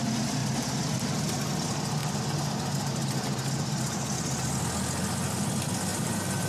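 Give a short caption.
Cessna 182's six-cylinder piston engine and propeller droning steadily, heard from inside the cockpit as the plane rolls out on the runway after landing.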